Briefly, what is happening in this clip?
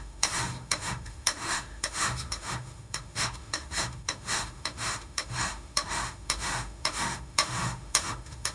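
Hand scraper with a sharp cutting tip working the cast-iron bed ways of a Holbrook lathe.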